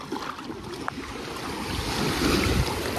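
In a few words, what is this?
wind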